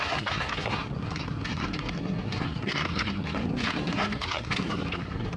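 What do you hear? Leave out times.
Perforated stainless-steel sand scoop digging into waterlogged sand: repeated scraping and gritty crunches of sand and shell, with water sloshing. A low wind rumble on the microphone runs underneath.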